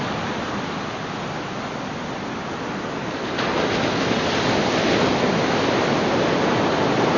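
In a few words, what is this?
ocean waves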